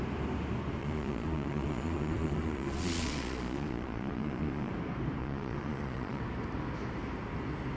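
Steady rumble of traffic on a nearby street, with a brief hiss about three seconds in.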